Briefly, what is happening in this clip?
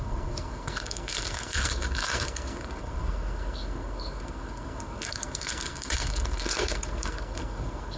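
2023 Upper Deck Goodwin Champions trading card packs being torn open by hand: faint wrapper tearing and crinkling in short, scattered bursts, with the odd sharp snap of cards being handled.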